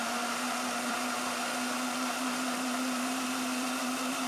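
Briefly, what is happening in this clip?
Countertop blender running at full speed, puréeing chunks of tomato, green bell pepper and cilantro with a little water.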